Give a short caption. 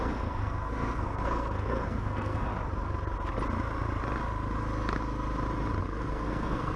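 Dirt bike engine running hard on a sandy trail, heard from a camera on the bike, with wind and the clatter of tyres on dirt and gravel mixed in. The engine note rises and falls with throttle and gear changes.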